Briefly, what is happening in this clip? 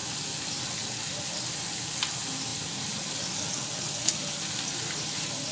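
Zalabya (luqmat al-qadi) dough balls deep-frying in a pot of oil, sizzling steadily, in oil she says is too hot.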